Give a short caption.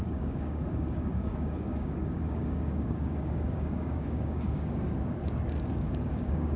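Steady cabin noise of a Boeing 737-900ER in cruise: a loud low rumble of airflow and engines.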